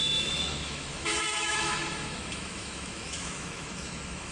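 A vehicle horn honks once, a single blast of just under a second, over a steady low background rumble.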